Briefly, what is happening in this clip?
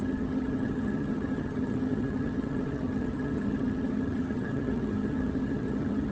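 Steady low hum with a faint hiss and a thin high tone, unchanging throughout.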